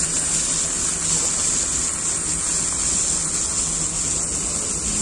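Sirloin steak, onions and gravy sizzling on a hot iron plate: a steady hiss.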